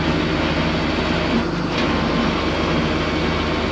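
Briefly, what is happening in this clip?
Rollback tow truck's engine idling steadily while a Ford Bronco is let down off its tilted bed.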